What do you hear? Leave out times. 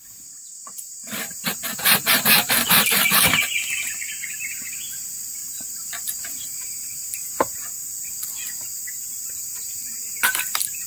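Steady high-pitched drone of insects such as crickets. Over it come scattered soft snaps and clicks of fresh oyster mushrooms being torn apart by hand.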